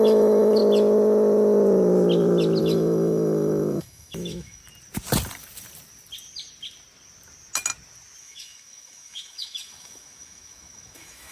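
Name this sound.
cat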